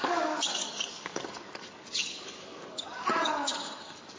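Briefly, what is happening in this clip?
Tennis rally.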